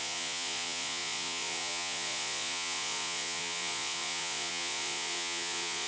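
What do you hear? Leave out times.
Vertical band sawmill blade running through a mahogany log, giving a steady mechanical cutting noise.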